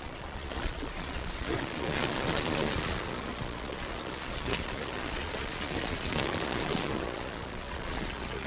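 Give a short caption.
Wind buffeting the microphone over waves washing against the rocks of a breakwater, a steady rushing noise with a few stronger gusts.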